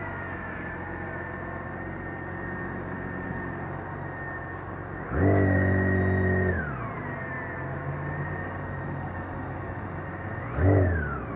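BMW K1600 GT's inline-six idling, with its starter-motor-driven reverse assist cutting in twice: a whine for about a second and a half midway and again briefly near the end, each time falling in pitch as it stops. The reverse is all-or-nothing, on while the starter button is held and off when it is released.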